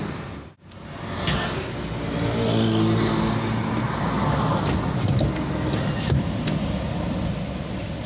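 Car and traffic noise heard from inside a stationary car: a steady hum of road sound, swelling as a vehicle passes about two and a half seconds in, with a few short sharp clicks and knocks a few seconds later.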